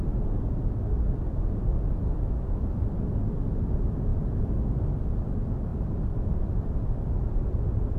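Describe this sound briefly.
Steady low rumbling noise, like a deep ambient drone, with faint held tones in it and no breaks.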